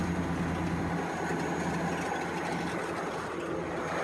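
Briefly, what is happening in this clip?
Heavy diesel engines running hard under load as a D9T bulldozer pushes a loaded lowboy trailer up a grade.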